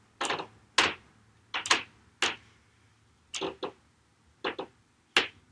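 Paintbrush strokes on canvas: about ten short, faint strokes over some five seconds, a few in quick pairs.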